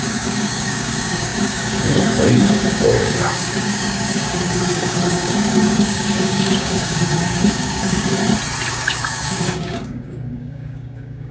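Bathroom sink tap running steadily as water is used to wet the face during a wet shave, then turned off about nine and a half seconds in.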